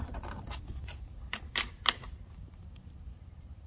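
A few short plastic clicks and knocks as a lawn mower's plastic side-discharge chute is handled and fitted against the deck, the sharpest knock about two seconds in, over a steady low rumble.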